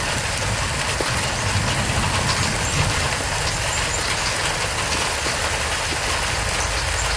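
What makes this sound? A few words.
rain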